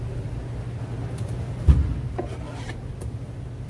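Knife and fish handled on a plastic cutting board: short scrapes and light knocks, with one heavy thump about two seconds in as something lands on the board.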